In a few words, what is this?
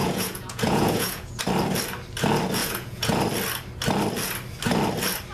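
chainsaw engine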